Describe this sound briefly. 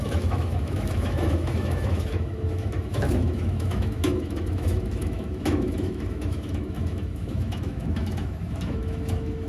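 WEIMA WL 6 single-shaft wood shredder running under load: a steady low drone from the drive, with the toothed rotor crunching and cracking scrap wood and offcuts into chips in irregular sharp cracks.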